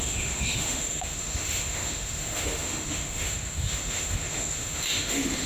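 Steady high-pitched drone of insects over a low rumble, with a sharp click about a second in.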